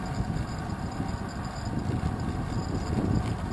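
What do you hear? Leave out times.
A bicycle riding on wet city pavement, heard from a handlebar mount: a steady rumble of wind and tyres with frequent small knocks and rattles from bumps in the road.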